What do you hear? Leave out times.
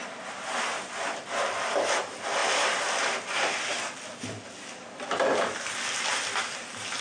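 Cardboard box and plastic packaging rustling and scraping as a rifle scope is slid out of its box and unwrapped.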